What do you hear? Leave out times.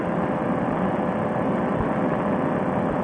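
Fresh Breeze Monster paramotor engine and propeller running steadily at cruise power in flight, a constant drone with a steady hum.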